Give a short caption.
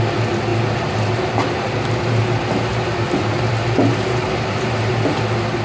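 Wooden spatula stirring thick wheat halwa round a nonstick pan, with a few faint knocks of the spatula, over a steady low hum. The halwa is at its finishing stage, with the ghee starting to separate out.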